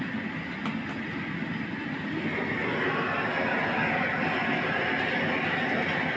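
Hot oil sizzling steadily in a wok as crab pieces deep-fry, growing a little louder about two and a half seconds in. Two light clicks about half a second in.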